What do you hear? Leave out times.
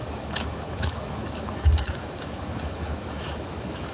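Cooked snails in their shells clicking and knocking against each other and against fingers as they are handled and picked at, with chewing in between.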